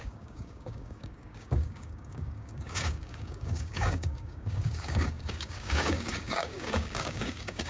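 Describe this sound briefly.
Protective plastic film being peeled off a new washing machine's lid, crackling and crinkling irregularly.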